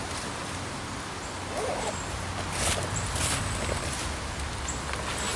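Camp gear being handled and pulled from a pack on leaf litter: two short rustling, clattering noises around two and a half seconds in. Faint high bird chirps and a brief low call about one and a half seconds in sound over a quiet woodland background.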